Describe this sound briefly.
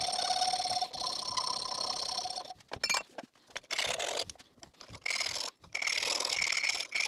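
Hand file rasping across a newly cast gearbox shifter fork clamped in a bench vise.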